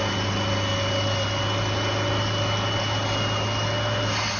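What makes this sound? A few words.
car engine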